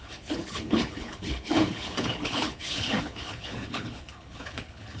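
Deco mesh rustling and crinkling as it is handled and bunched, in a run of irregular short scraping strokes.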